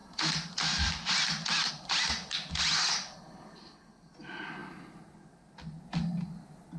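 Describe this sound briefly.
Handheld power drill with a 5/32 in bit drilling out aluminum rivets.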